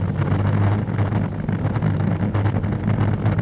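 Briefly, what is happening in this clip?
Dong Fang 200cc ATV engine running as the quad is ridden, its note swelling and easing again and again as the throttle is worked.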